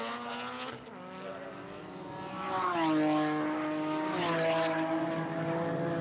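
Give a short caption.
Race car engine accelerating hard, among them a widebody Honda NSX time attack car, heard trackside.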